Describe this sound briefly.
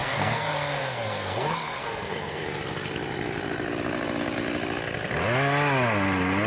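Two-stroke petrol chainsaw cutting through a fallen log. The engine's pitch repeatedly sags as the chain bites into the wood and climbs again as it is throttled back up.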